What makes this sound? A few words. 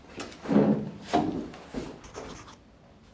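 furniture scraping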